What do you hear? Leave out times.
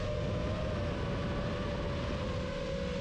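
FPV quadcopter's motors and propellers whining steadily.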